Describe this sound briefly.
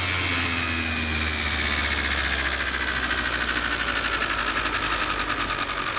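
Align T-Rex 550 RC helicopter's motor, gears and rotor spinning down after landing: a whine that falls steadily in pitch and slowly fades.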